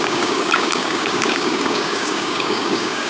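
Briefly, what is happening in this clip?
Thin stream of cooking oil pouring into a metal kadai, a steady trickling.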